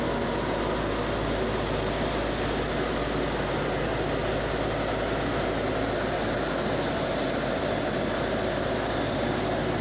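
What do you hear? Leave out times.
Boeing 777-300's twin jet engines running at taxi idle as the airliner taxis: a steady hiss with a low hum underneath, even in level throughout.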